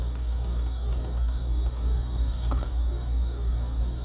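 A run of light, quick clicks from a computer keyboard and mouse, over a steady low hum and a thin high-pitched whine.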